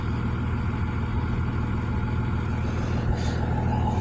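A 2000 Thomas FS65 school bus's 5.9 Cummins inline-six diesel idling steadily, a low, even engine note.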